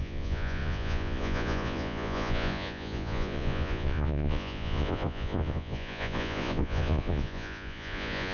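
Wind buffeting the microphone of a riding camera over the rattle and knock of a Polygon XquareOne DH9 downhill mountain bike rolling fast over a wet dirt trail, with many short knocks from the bike and tyres hitting bumps.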